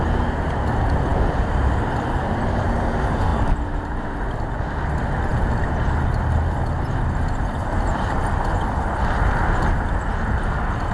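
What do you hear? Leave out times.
Steady, loud noise of a motor vehicle on the move: engine and road noise that carries on without a break.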